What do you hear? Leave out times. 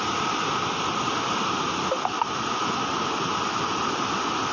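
Loud, steady rush of water pouring through the open gates of a dam spillway and churning into white water below.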